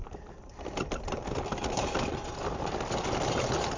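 Electric hub-motor pedal quad driving off over gravel: a steady mechanical running noise full of crackling, swelling about half a second in.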